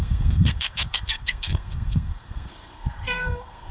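A small white kitten gives one short meow near the end. Earlier there is a quick run of sharp rustling clicks.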